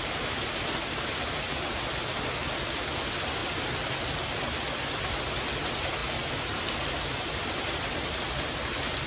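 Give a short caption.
Heavy rain falling steadily on a porch roof overhead, an even, unbroken hiss.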